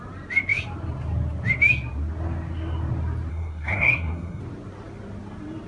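Three short rising whistles, one at a time about a second apart, as a person whistles to a dog. A low steady rumble runs underneath.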